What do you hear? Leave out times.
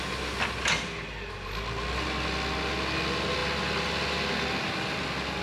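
Excavator's diesel engine running steadily under work, with scattered knocks and cracks from the bucket and arm.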